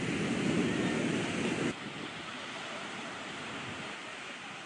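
Ocean surf washing onto a sandy beach, a steady noisy roar of breaking waves. About two seconds in it drops suddenly to a quieter, steady wash of sea and wind.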